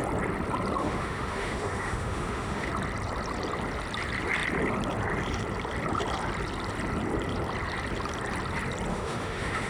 It was at this spot that the notorious self-styled Witchfinder General, Matthew Hopkins, probably in 1645, subjected women to ‘swimming tests’ in which they were thrown into the water tied to a chair to see if they would float or sink, floating confirming them as witches (as fresh flowing ‘baptismal’ water would abhor a witch), sinking (with probably drowning) confirming their innocence.
Manningtree, Essex, UK, 18 July 2012, 20:00